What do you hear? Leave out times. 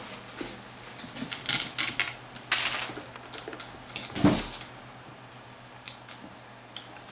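Kittens scampering and clambering over scratching posts and hanging toys: scattered soft scratches, taps and rustles, with two louder thumps.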